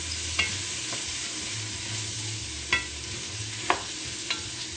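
Baby potatoes and vegetables sizzling in butter and oil in a metal pot while a wooden spoon stirs them, knocking against the pot a few times.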